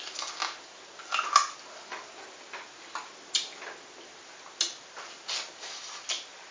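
Biting and chewing corn on the cob: irregular crisp clicks and wet mouth smacks, a dozen or so scattered through.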